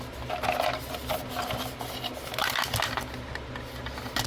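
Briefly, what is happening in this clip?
Hard plastic toys handled by hand: irregular clicks and short rattles as a plastic clamshell toy house is unclipped and opened.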